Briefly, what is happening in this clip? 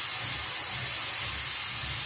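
A man's long, slow exhalation hissed out through the mouth at a steady level: a controlled breath-support exercise, the air let out a little at a time. It starts abruptly a moment in and holds without a break.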